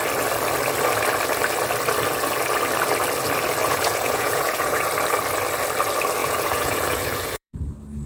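Curry simmering in a steel pot on the stove: a steady bubbling hiss with small pops. It cuts off suddenly near the end.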